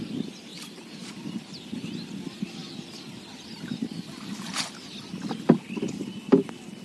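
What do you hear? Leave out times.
Water sloshing and swishing around a small wooden boat being poled with a bamboo pole.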